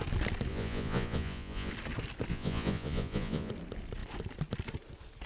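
Mountain bike descending a rough dirt trail: tyres rolling over dirt and roots, with a constant rattle and irregular sharp knocks from the bike as it bounces over bumps.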